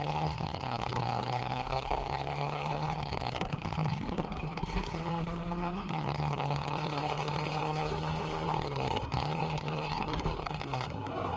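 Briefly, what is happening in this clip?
Motorcycle engine running while riding along a street.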